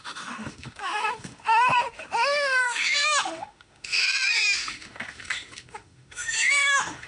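Newborn baby crying during a bath, in a run of short wailing cries with brief gaps; the longest and harshest cry comes about three and a half to four and a half seconds in.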